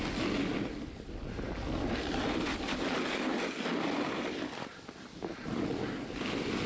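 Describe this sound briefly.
Wind rushing over the microphone during a fast downhill run on packed snow.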